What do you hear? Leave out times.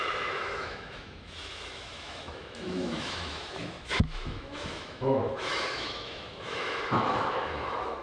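A strongman breathing hard in sharp, repeated breaths as he braces over a 300 kg axle-bar deadlift and starts the pull.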